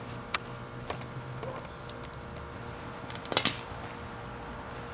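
Hamilton Beach blender motor running through a deliberate burnout with a steady hum, broken by sharp snaps as it sparks: a couple of single snaps early, and a loud cluster of them about three and a half seconds in.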